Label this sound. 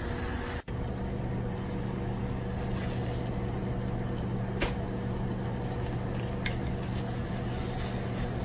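grill pan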